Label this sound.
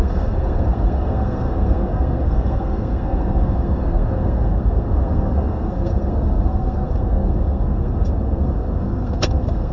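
car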